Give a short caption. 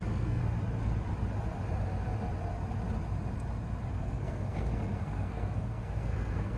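Semi truck's diesel engine heard from inside the cab, its pitch climbing and dropping again and again as the driver shifts through the gears, over steady road noise.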